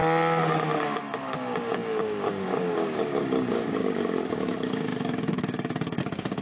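Evinrude 9.9 horsepower outboard engine running: its speed rises briefly near the start, then falls off over a few seconds and settles to a low, steady idle with an even, rapid firing pulse.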